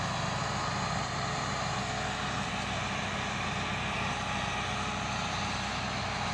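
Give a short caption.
Diesel tractor engines running hard under load, a steady heavy drone, as a Massey Ferguson 385 strains to pull a loaded sugarcane trolley.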